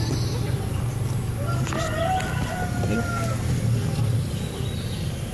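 A rooster crowing once, one long call lasting about a second and a half, starting about one and a half seconds in.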